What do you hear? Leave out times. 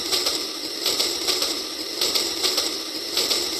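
Rail King toy train running along its plastic track.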